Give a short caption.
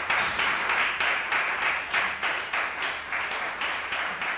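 Audience applauding with many closely packed claps.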